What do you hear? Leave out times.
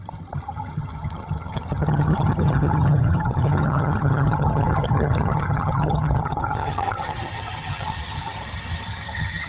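Scuba diver's exhaled bubbles from a regulator rushing and rumbling past the underwater camera housing.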